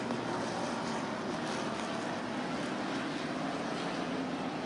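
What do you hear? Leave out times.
Several NASCAR stock cars' V8 engines running past through a wet corner, their pitch rising and falling as they brake, shift and accelerate.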